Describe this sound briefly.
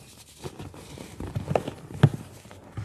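Hands crushing and crumbling powdery baking soda reforms, an irregular run of crunches and crackles with the soft rustle of loose powder, and a few sharper crunches now and then.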